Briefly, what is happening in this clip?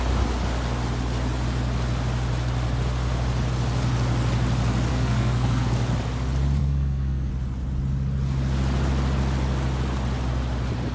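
Land Rover Discovery Td5's five-cylinder turbodiesel engine droning steadily as the vehicle wades through deep floodwater, its bow wave rushing and splashing along the body.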